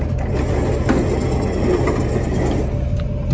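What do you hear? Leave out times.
Electric trailer winch running, its gears whirring as it pulls the truck forward on the deck, the front end rolling on a floor jack.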